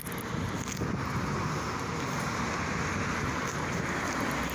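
Steady outdoor noise: wind buffeting the microphone over the hum of street traffic.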